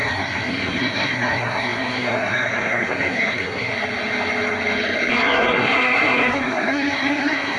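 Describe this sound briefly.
Scary sci-fi space drone: several low and middle tones held steady over a hiss.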